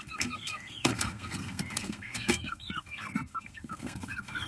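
A flock of Cornish Rock broiler chickens clucking and peeping, with many short calls overlapping throughout and a few sharp clicks among them.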